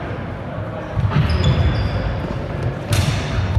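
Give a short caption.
Fencers' footsteps thudding on a wooden sports-hall floor during a bout.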